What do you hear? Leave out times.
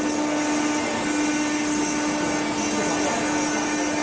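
CNC router spindle running steadily as its bit carves a marble slab: a constant hum over the hiss of the cutter grinding stone.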